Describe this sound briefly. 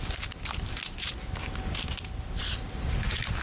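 Rustling and crinkling of a nylon stuff sack and bags being handled, in irregular bursts with light clicks and knocks.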